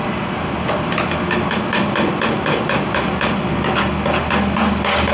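Steel palette knife dabbing and scraping thick oil paint onto a stretched canvas: a quick run of short taps and scrapes, about four or five a second, starting about a second in.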